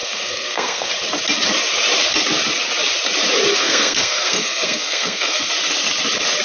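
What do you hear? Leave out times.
Ground soya chunk masala sizzling in oil in a pot while a steel ladle stirs it, with a few light clicks of the ladle against the pot.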